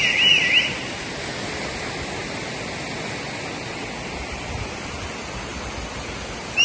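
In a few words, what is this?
waterfall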